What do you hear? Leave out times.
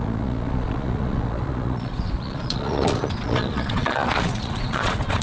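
Footsteps on gravel and a pressure-washer hose being handled.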